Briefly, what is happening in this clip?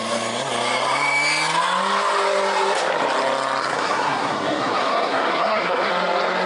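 Fiat Uno Turbo's engine under hard acceleration on a slalom run.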